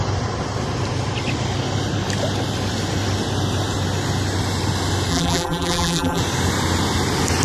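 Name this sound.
SUV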